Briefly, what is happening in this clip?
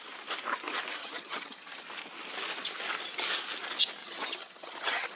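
Dry leaves crackling and rustling, with several short high-pitched squeaks.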